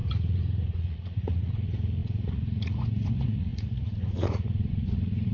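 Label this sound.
engine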